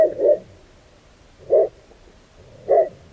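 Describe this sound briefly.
A dog barking: three quick barks close together.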